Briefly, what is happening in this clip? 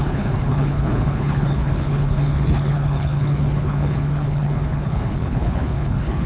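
A Mopar muscle car's engine and exhaust heard from inside the cabin. It drones steadily at cruise.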